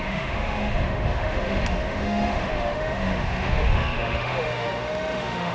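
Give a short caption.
A futnet ball being kicked and bouncing on the court: a dozen or so sharp single thuds scattered through the rally.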